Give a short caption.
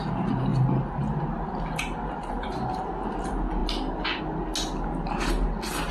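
Close-up eating sounds: fingers picking apart crisp fried fish and pressing rice, with chewing and wet mouth clicks, a quick scatter of small crackles and clicks throughout.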